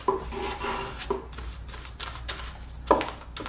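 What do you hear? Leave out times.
A paintbrush scrubbing resin onto the bare wood inside a wooden box, with dry-sounding brush strokes throughout.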